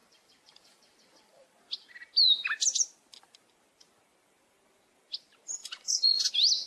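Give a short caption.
Birds chirping and singing in short, high phrases separated by gaps.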